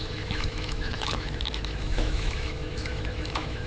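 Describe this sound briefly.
Close handling noise: rustling and scattered small clicks as headphones and a microphone cable are moved about next to the microphone, over a steady low hum.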